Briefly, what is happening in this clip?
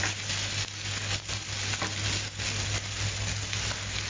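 Shredded grilled chicken and sliced onions sizzling and crackling in olive oil in a nonstick frying pan, stirred with a spatula.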